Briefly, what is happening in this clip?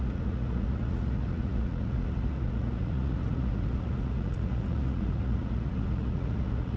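Steady in-cab drone of a Ram 3500 pickup truck cruising on the open road: engine and tyre noise under a constant low hum.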